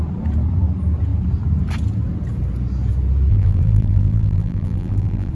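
Low rumble of street traffic that swells as a vehicle passes about three to four seconds in. A brief sharp click comes about two seconds in.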